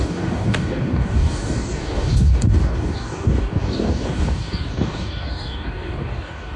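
Small birds chirping over a steady low rumble, with a brief low thump about two and a half seconds in.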